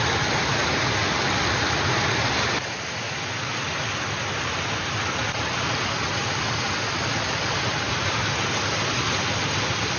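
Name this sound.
weir water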